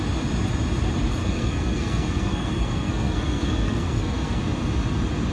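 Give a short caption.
Airbus A320 cabin noise on final approach: a steady low rumble of the wing-mounted jet engines and rushing air, heard from inside the cabin, with a faint steady high whine above it.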